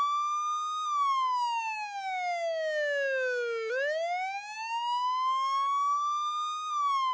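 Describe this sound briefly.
Emergency vehicle siren sounding a slow wail.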